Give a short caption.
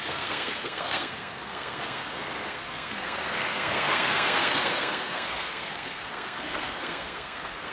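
Small waves washing up on a sandy beach.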